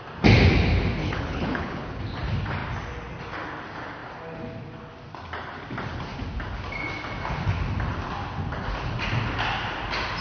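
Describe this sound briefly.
Table tennis rally: the ball clicking back and forth off the bats and the table.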